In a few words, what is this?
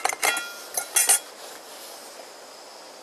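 cooking pot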